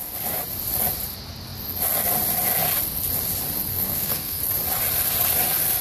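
Garden hose spray nozzle hissing steadily as water is sprayed over gear, with a short pause about one and a half seconds in before the spray resumes.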